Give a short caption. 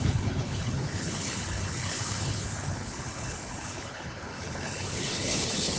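Cyclone-force wind and heavy rain lashing coconut palms and trees: a steady, loud rushing hiss.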